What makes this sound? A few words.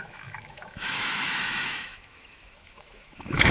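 scuba regulator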